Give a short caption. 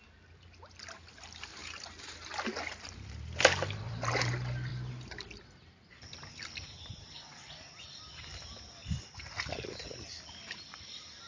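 Shallow muddy water sloshing, trickling and splashing as a boy wades and grabs at fish with his hands.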